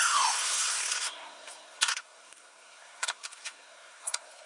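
A cheap wet tile saw's motor whine winds down, falling steadily in pitch and fading within about a second as the saw is switched off. A few light clicks and knocks follow as tile is handled on the saw's table.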